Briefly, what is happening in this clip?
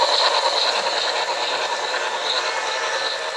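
HO scale model train, a steam locomotive hauling coal hopper cars, rolling along the track with a steady clattering rattle of wheels on rail.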